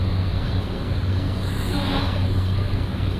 Minsheng Rd., Yuli Township - The town in the morning
The town in the morning, Morning streets, Traffic Sound, In front of the convenience store
Hualien County, Taiwan, 9 October 2014